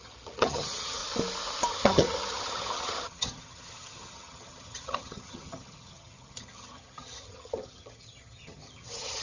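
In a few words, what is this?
frying meat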